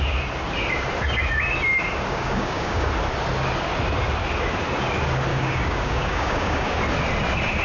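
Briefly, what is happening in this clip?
Water rushing and churning along a river rapids ride channel under a moving raft, a steady noisy wash with a strong low rumble.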